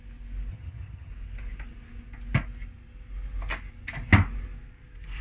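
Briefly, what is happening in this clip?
Cabin drawers and cupboard doors being handled.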